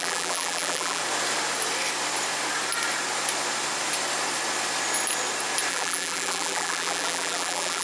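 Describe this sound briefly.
Vial washing and drying machine running: a steady mechanical noise with a faint high whine, and light clinks of glass vials knocking against each other now and then.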